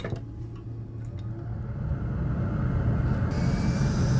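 A few light clicks in the first second or so, then a steady rushing hiss that grows gradually louder.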